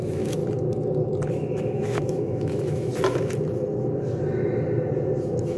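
A steady low hum of a running appliance or fan, with a couple of light clicks in the middle.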